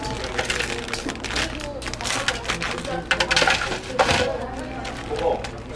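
Plastic instant-noodle packaging crinkling and rustling as it is handled over an aluminium foil tray, with irregular sharp crackles and clicks. One louder crack comes a little past the middle.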